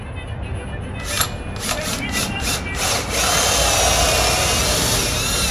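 Cordless drill boring bolt holes into a wooden beam. A few short trigger bursts come about a second in, then the drill runs steadily for the last three seconds, its whine wavering as the bit works through the wood.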